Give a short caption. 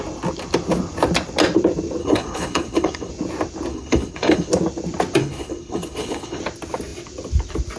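Small scattered clicks and ticks from a screwdriver prying at the latching tabs of a Keurig K-Supreme coffee maker's plastic outer shell as the case is worked loose.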